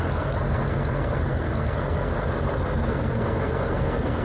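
1952 Nuffield tractor engine running steadily at low revs as the tractor drives slowly forward.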